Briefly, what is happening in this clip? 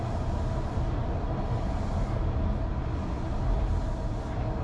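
TTC Line 2 Bloor-Danforth subway train running between stations, heard from inside the car: a steady, loud low rumble of wheels on the track.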